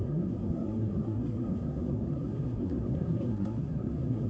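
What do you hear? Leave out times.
Airbus A319 jet engines at takeoff thrust, heard inside the passenger cabin as a steady loud rumble with a faint whine on top, through liftoff and initial climb.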